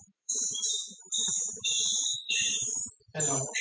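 A voice coming through video-call audio, heavily distorted and garbled into choppy half-second bursts with a shrill, high-pitched edge; no words come through clearly.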